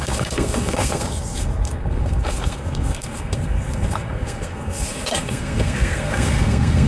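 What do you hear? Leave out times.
Scattered knocks and light scrapes as a flexible solar panel is handled and laid onto a pickup's hard tonneau cover.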